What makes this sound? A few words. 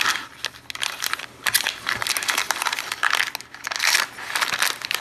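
plastic bag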